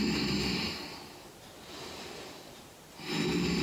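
A woman taking slow, deep audible breaths while holding a yoga stretch: one breath about a second long at the start, and another beginning about three seconds in.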